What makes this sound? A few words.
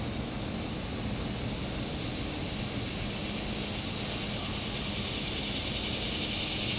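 cicada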